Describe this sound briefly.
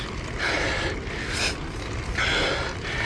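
Wind rumble on the microphone from a moving mountain bike.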